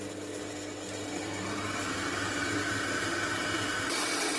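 Kenwood stand mixer running, its balloon whisk beating whipped-cream powder and milk toward a stiff cream: a steady motor hum that grows slowly and gets louder about four seconds in.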